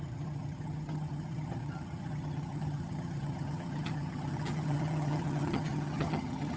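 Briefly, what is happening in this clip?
Miniature railway diesel-outline locomotive's engine running steadily as it pulls away and comes closer.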